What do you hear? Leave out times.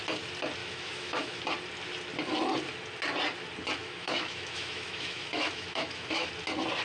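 Ground pork with onion and garlic sizzling in a metal wok as it is browned, stirred with a metal ladle: repeated scraping strokes of the ladle against the pan over a steady sizzle.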